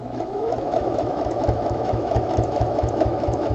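Electric sewing machine running a straight-stitch seam through two layers of quilt fabric: the motor speeds up with a short rising whine at the start, then runs steadily with a fast, even beat of the needle.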